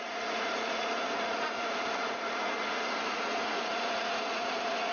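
Factory trawler's machinery running with a steady whirring drone and a constant hum that does not change.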